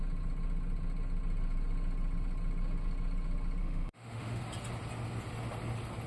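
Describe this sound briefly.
Tata Prima tipper truck's diesel engine running steadily.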